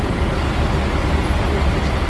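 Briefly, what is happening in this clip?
Large touring coach's diesel engine running with a steady low drone as the bus pulls away from a standstill.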